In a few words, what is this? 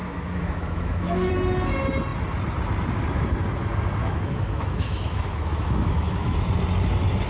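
lorry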